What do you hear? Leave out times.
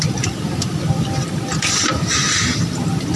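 A few scattered clicks and knocks from a fishing rod and reel being handled on a bamboo raft, over a low steady rumble.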